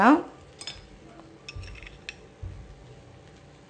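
A steel slotted spoon clinking against a steel kadai of fried rice: a few light, sharp metallic clinks spread over a couple of seconds, with two dull knocks among them.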